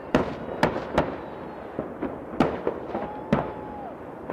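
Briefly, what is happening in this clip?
Aerial firework shells bursting in a large display: many sharp bangs at irregular intervals, some in quick clusters, with no let-up.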